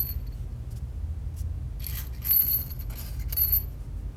Sound effects > Objects / House appliances
rolling thin nails individually on cold floor
Rolling thin nails individually on a cold floor. Recorded with Zoom H2.
cold, floor, nail, rolling, thin